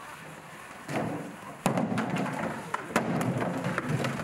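Hollow plastic jerry can knocked about on concrete by a polar bear playing with it: low, hollow thudding and rumbling starting about a second in, with several sharp knocks.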